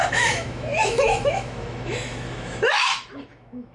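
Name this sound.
breath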